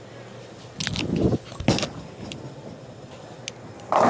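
A bowler's approach steps and slide from about a second in, then a sharp thud just before two seconds in as the Roto Grip Exotic Gem bowling ball lands on the wooden lane, followed by the ball rolling away down the lane.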